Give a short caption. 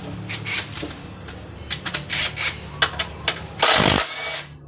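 Tools at work taking the front disc brake off a Suzuki Thunder motorcycle: scattered metal clicks and ticks.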